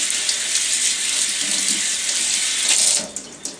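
Kitchen faucet running water over a cloth into a stainless steel sink, a steady rush that is shut off about three seconds in.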